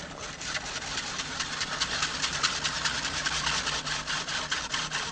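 Wire whisk scraping round inside a fine-mesh metal sieve, pushing puréed soup through the mesh to strain it. A fast, even run of scratchy strokes that stops just before the end.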